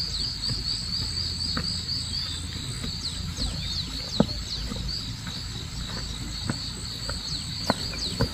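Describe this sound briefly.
Insects chirring in a faint, steady, high-pitched pulsing chorus.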